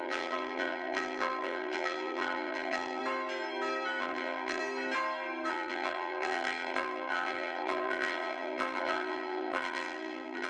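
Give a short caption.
Several electrically driven church bells swinging and ringing together, their strokes overlapping in a dense, continuous peal with long-sustained ringing tones.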